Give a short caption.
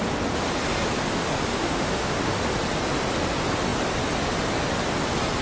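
Steady, even hiss of background noise with no distinct events, the recording's noise floor and open-air ambience, with a faint high steady whine.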